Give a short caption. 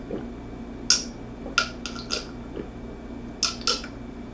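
Drinking milk from a glass in gulps: a string of small swallowing and glass-on-lip clicks.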